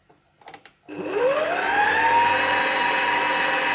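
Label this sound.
stand mixer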